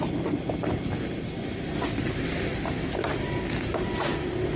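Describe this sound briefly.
Irregular sharp clacks and knocks of rocks striking one another and of a long bar levering against stone as the stones are set, about a dozen over the stretch.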